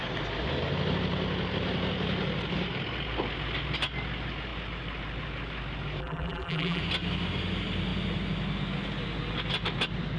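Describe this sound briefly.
Engines of lifted Chevrolet 4x4 trucks running as they drive slowly past, the engine pitch rising and falling again and again. A few sharp clicks are heard along the way.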